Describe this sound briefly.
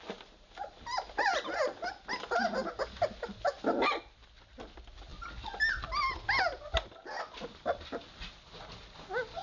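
A litter of three-week-old Weimaraner puppies playing, with many short high-pitched squeaks and whimpers, a few small growls, and scrabbling and clicking of paws and toys. The sounds come in quick, uneven bursts.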